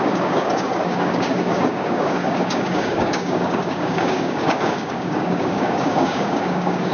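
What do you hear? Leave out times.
Open passenger car of a steep cable-hauled incline railway rattling along its track, wheels clicking over the rail joints, with a low hum under the clatter that comes and goes.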